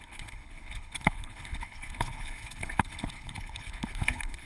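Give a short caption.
Downhill mountain bike rattling and clattering over a rough, rocky trail: frequent sharp knocks of the frame, chain and suspension over a steady low rumble of tyres on the ground.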